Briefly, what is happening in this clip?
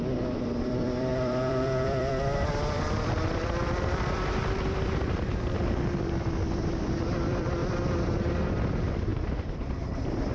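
A 23 hp go-kart engine running hard, its pitch climbing as it accelerates and dropping as it eases off, over and over through the corners.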